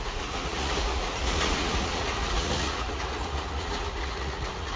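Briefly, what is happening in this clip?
Passenger coaches passing at speed, their wheels clattering over the rail joints in a fast, even clickety-clack.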